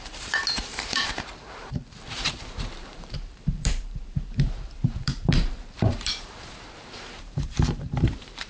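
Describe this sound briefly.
Metal tools and engine parts clinking and knocking in scattered, irregular strikes as the engine is worked on by hand.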